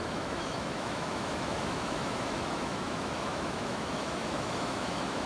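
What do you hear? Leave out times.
Steady rush of ocean surf breaking on a beach, mixed with wind.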